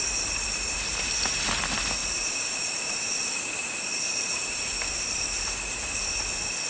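Steady background chorus of insects: a continuous high trilling hiss, with faint wavering chirps coming in near the end.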